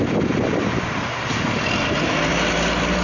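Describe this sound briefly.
Natural-gas (LNG) engine of a 1994 WhiteGMC WX-64 garbage truck running loud, its speed rising and falling repeatedly as it drives the hydraulics of the Amrep automated rail arm lifting and dumping a recycling cart.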